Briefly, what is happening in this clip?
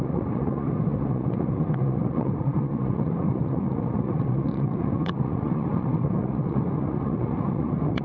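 Steady rush of wind and tyre rumble picked up by a bicycle-mounted camera on a road bike riding at about 35 km/h, with scattered sharp clicks.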